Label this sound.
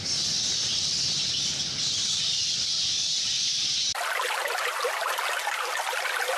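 lion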